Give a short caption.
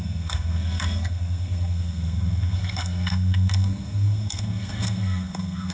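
Lock pick and tension wrench working the pins inside a Schlage padlock's keyway, with a run of small sharp clicks.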